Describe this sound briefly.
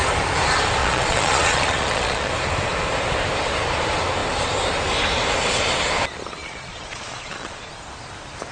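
Steam train passing close by, its wheels and running gear clattering along the rails.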